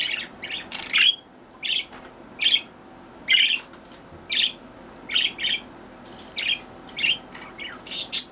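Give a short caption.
Pet budgerigars chattering in their cage: a dense, continuous run of short chirps and squawks.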